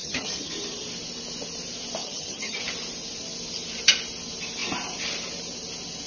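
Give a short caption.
Steady background hiss.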